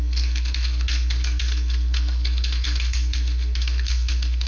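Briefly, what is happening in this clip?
Computer keyboard typing: runs of quick key clicks with short pauses between them.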